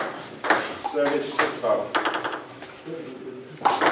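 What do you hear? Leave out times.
Table tennis rallies: the ball clicking off the bats and bouncing on the table in quick succession, several rallies with short pauses between points.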